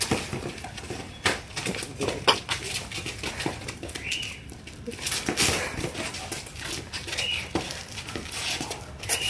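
Sparring: irregular knocks of boxing gloves landing, mixed with sneakers shuffling and scuffing on concrete.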